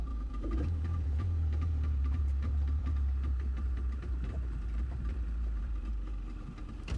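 Outboard motor of a small fibreglass boat running steadily while under way, over a heavy low rumble. A single sharp click near the end.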